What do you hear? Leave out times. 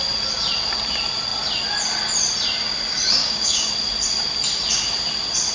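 Forest ambience: a steady high insect drone with short high chirps repeating over and over.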